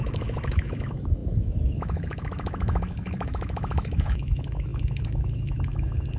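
A spinning reel being cranked, giving a fast, even ticking, over a low rumble of wind on the microphone. Water swishes as a hooked lake trout thrashes at the surface.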